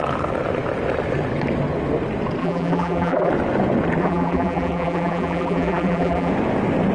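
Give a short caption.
Glass tea glasses clinking against each other and a metal tray.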